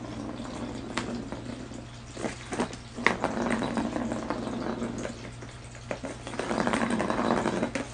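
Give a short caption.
Small ball rolling around the plastic track of a circular cat toy as a kitten bats it: a few sharp clicks of paw and ball against the plastic.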